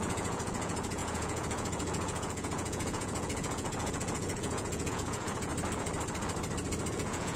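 Small engine of a motorized outrigger boat running steadily under way, with a fast, even chugging.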